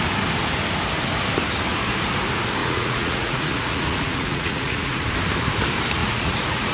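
Steady rushing noise, even and unbroken, cutting off right at the end.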